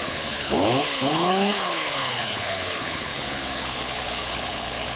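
Stihl 024 AV Wood Boss two-stroke chainsaw idling, revved once about a second in and easing back down to a steady idle by about three seconds. The owner feels it runs heavy low down and puts that down to needing a carburettor service.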